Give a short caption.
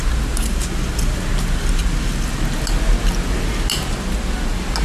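A spoon clinking and tapping against the dishes while eating.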